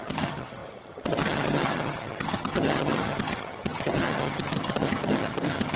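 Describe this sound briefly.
Aerial fireworks bursting overhead: a dense run of bangs and crackling, each volley starting suddenly and trailing off.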